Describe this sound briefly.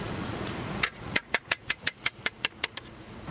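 Kitchen knife chopping through a slab of watermelon onto a wooden cutting board.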